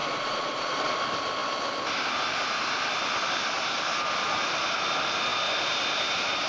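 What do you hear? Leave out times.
Light turbine helicopter running on the ground: a steady turbine whine over loud rotor and engine noise.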